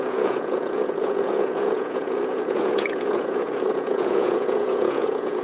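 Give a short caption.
Small boat motor running with a steady buzzing whine, like a fly.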